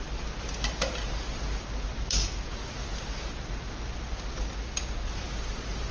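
Light handling clicks from desoldering a ZX81 keyboard connector with a soldering iron and pulling at it: a few faint ticks, and one sharper click about two seconds in, over a low steady hum.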